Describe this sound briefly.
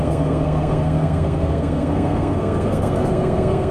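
2016 Gillig BRT bus with a Cummins Westport compressed-natural-gas engine and Allison B400R automatic transmission, heard from inside the cabin running steadily at freeway speed, with engine hum and road rumble.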